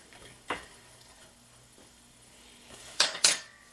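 Metal parts clanking on a workbench: a light click about half a second in, then two sharp metallic clanks about a quarter second apart near the end, as the sheet-metal heat shield and hardware are handled.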